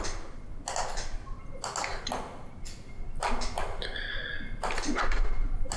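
Irregular clicks of a computer mouse and keyboard as software is worked, a dozen or so sharp taps at uneven intervals.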